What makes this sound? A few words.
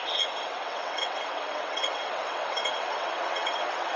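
crossing signal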